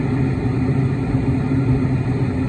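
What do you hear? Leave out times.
Gas furnace firing: the burners and the draft inducer running with a steady, low-pitched sound. This is the heat-up stage before the blower comes on.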